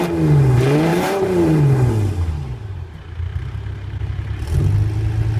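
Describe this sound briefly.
Toyota 1HZ 4.2-litre inline-six diesel idling and being revved several times.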